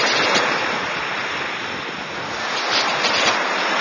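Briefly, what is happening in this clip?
Ocean surf breaking and washing over rocks along the shore.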